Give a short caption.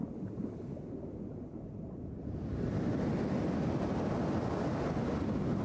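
Sea heard underwater as a low, muffled rushing.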